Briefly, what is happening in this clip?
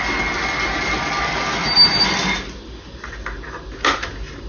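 N scale model train running out of sight.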